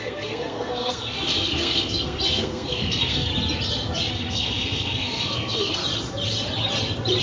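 A flock of budgerigars chattering and chirping, many birds at once, with some wing flapping as they fly about a large aviary just after being released into it.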